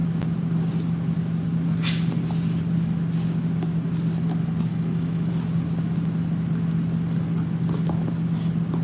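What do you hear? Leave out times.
Bernese mountain dog gnawing on a chew bone close to the microphone: scattered clicks and scrapes of teeth on the chew.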